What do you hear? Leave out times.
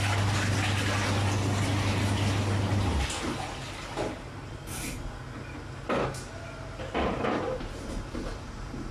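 Clinks and knocks of a small bowl against a non-stick wok as cooking oil is poured into the empty pan.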